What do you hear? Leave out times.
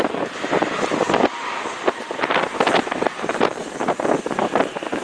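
Wind buffeting the microphone in irregular gusts, over the steady noise of a Ryanair Boeing 737 MAX's jet engines as it moves along the runway.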